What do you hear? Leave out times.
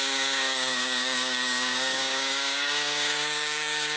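Two-stroke Stihl chainsaw with a very long bar running at full throttle as it cuts through a huge log, its engine pitch sagging and recovering as the load changes.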